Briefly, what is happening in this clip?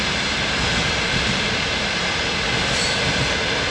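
Container freight train wagons rolling past at speed: a steady, continuous noise of wheels running on the rails.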